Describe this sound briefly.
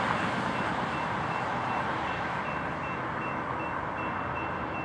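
Norfolk Southern freight train's diesel locomotives approaching under power.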